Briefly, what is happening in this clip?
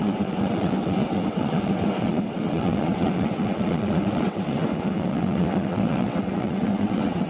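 A quiet hum.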